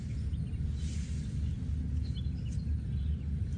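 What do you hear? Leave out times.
Baby monkey calling for its missing playmate.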